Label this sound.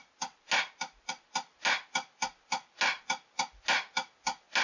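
drumstick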